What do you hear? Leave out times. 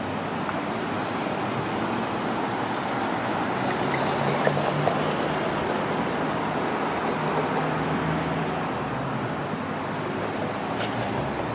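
Melbourne Z3-class tram running off along street tracks after pulling away from a stop, over steady road traffic noise.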